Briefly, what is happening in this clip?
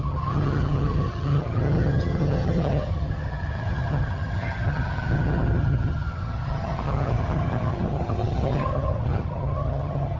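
Electric dirt bikes riding, their motor whine gliding up and down in pitch as they speed up and slow down.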